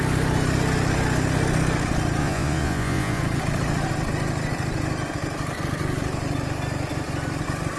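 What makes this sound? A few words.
motorcycle engine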